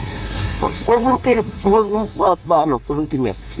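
Insects keep up one steady high-pitched drone throughout. From about a second in, a person's voice joins it in a string of short pitched phrases.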